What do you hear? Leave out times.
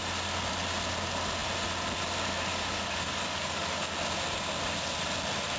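Case CVX tractors and a Grimme potato harvester working together: tractor engines running steadily under load while the harvester's machinery runs.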